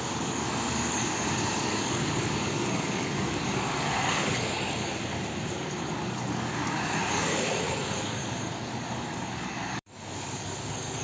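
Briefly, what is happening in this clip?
Highway traffic, trucks and other vehicles passing one after another.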